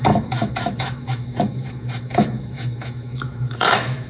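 Handling noises of a wax brush and a wooden tray on a wooden desk: scattered light taps and clicks, with one sharper knock near the end, over a steady low hum.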